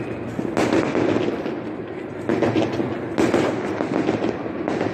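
Firecrackers and fireworks going off: a dense, unbroken run of bangs and crackling, with louder volleys about a second in and again around two and a half and three and a half seconds.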